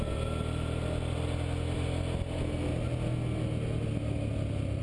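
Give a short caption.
Hyosung Aquila GV650i's V-twin engine pulling the bike along a winding road.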